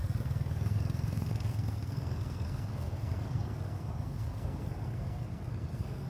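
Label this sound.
vehicle engine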